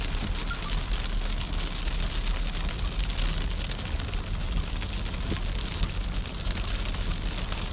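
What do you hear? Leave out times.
Rain pattering densely on a car's windshield and roof, heard from inside the moving car over a steady low road rumble.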